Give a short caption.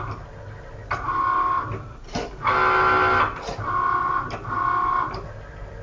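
Cricut Maker cutting machine at work, its motors whirring in short, steady-pitched bursts, often two in a row, with small clicks between them.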